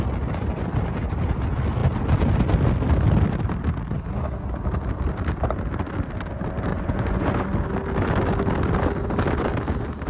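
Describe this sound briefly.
Wind rushing and buffeting over a phone microphone held out of a moving car's window at road speed, over tyre and traffic noise from the cars alongside.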